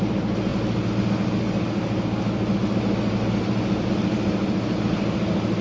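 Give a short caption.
Engine of a bangka outrigger boat running steadily under way, a constant low hum with a rush of wind and water over it.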